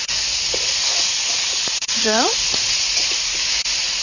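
Chicken thigh, pepper and onion sizzling in a wok on high heat, a steady hiss, while a spatula stirs them, with a few light clicks of the spatula on the pan.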